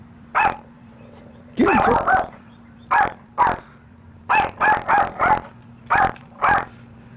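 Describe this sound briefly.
Small Maltese dog barking repeatedly at her own reflection in a glass door, taking it for another dog: short, sharp barks in quick runs of two to five with brief pauses between.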